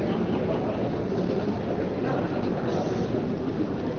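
Steady murmur of a crowd: many voices talking at once, none standing out.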